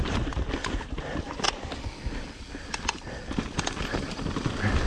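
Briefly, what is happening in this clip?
Mountain bike riding down a rocky dirt trail: tyres rolling over dirt, leaves and rock, with frequent sharp knocks and rattles from the bike over the bumps.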